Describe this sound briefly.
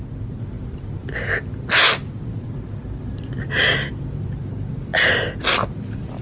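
A man crying: a string of short, sharp sniffs and gasping breaths, about seven in all.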